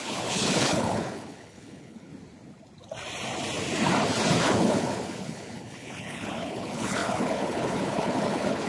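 Small Baltic Sea waves breaking and washing up a sandy beach, the rush of surf swelling and fading every few seconds.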